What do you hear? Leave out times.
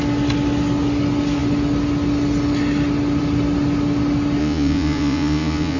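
Pool equipment motor running steadily, a constant hum with one strong unchanging tone over a low rumble.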